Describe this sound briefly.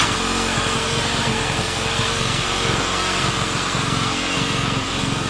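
Motocross dirt bike engine running steadily at idle.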